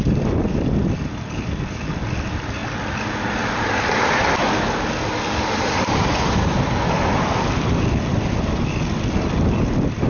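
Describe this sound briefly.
Wind buffeting the microphone while riding a bicycle: a steady, uneven low rumble.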